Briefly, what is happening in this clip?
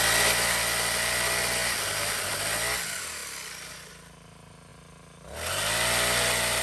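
GX35-type four-stroke brush cutter engine driving a pole chainsaw attachment.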